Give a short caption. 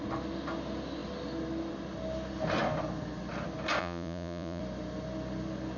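Komatsu PC200LC hydraulic excavator's diesel engine running steadily under digging load.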